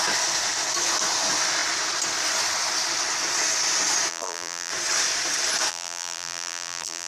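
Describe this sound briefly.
Chicken and potatoes sizzling in oil in a steel kadai while a spatula stirs and scrapes them, with frequent sharp clinks of the spatula against the pan. This is the kosha (dry-sautéing) stage of the curry, the masala frying down with the meat.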